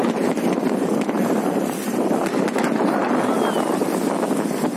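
Jet skis running on the river with wind buffeting the microphone: a steady rushing noise, with a few short cracks scattered through it.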